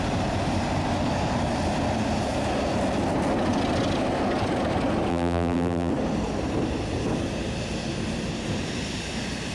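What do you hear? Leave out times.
British Rail Class 33 'Crompton' diesel locomotive drawing slowly along the platform, its Sulzer eight-cylinder diesel engine running.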